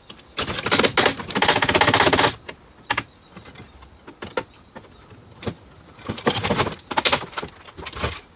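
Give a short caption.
Pneumatic impact wrench rattling in short bursts as it spins out bumper mounting bolts.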